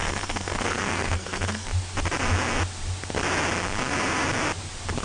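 Bursts of static-like hissing noise, each about a second long with short gaps between them, over a steady low electrical hum with a few soft thumps.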